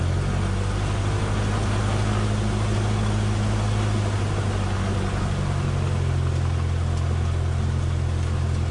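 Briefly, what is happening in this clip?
Single-engine light aircraft's piston engine and propeller running at low power on the ground, heard from inside the cockpit.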